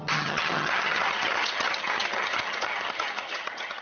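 An audience applauding, breaking out as the last guitar notes die away, then slowly fading down.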